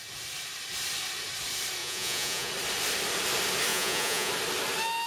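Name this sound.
steam locomotive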